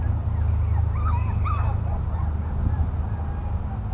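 Cairn terrier puppies giving a few short, squeaky whimpers about a second in, over a steady low rumble.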